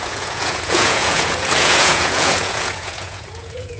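Black plastic trash bag rustling and crinkling as it is handled and shaken out, in soft swells that die down near the end.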